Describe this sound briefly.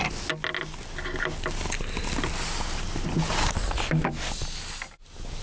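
Strong wind buffeting the microphone, with scattered sharp metallic clicks and rattles from handling an Orsis 120 bolt-action rifle between shots.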